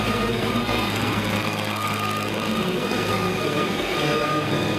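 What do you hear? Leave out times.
Large scale radio-controlled Boeing-Vertol CH-47 Chinook model helicopter hovering, its tandem rotors and drive running at a steady speed with a constant high whine over a low hum.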